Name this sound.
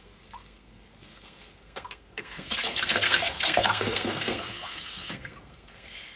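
water tap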